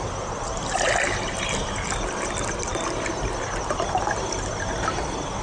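Clear liquid poured from a plastic container into a glass measuring cup, a faint trickle.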